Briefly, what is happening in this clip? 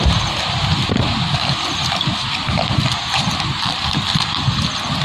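Irregular clicks and knocks of a bamboo skewer being worked into the mouth of a whole raw fish and of the fish being handled.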